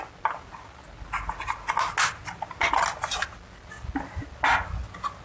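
Hard plastic housing of a Creative A235 speaker being opened and handled: scattered clicks, scrapes and light knocks of plastic and wiring, the loudest a sharp knock a little before five seconds in.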